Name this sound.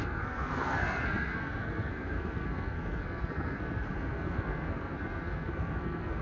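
car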